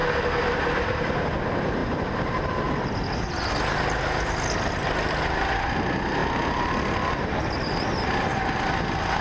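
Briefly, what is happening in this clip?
Go-kart engine heard from the driver's seat, running hard with a dense low rumble, its pitch repeatedly rising and falling as the kart speeds up and slows.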